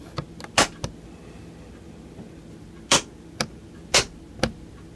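Metal toggle switches on a model railroad control panel being flicked by hand, throwing the powered turnouts between normal and reverse: a string of sharp clicks, the loudest about a second, three and four seconds in, with fainter ticks between.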